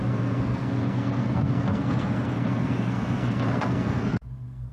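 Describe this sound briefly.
Case 130 tractor engine running steadily under load while pulling a working McHale V660 round baler, with scattered clicks and rattles from the baler.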